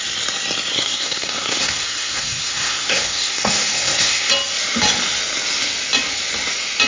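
Oyster sauce sizzling as it hits a hot stainless steel pan of fried chicken pieces and onion, the sizzle rising right at the start. A metal spatula stirring the pan clinks and scrapes against the steel several times.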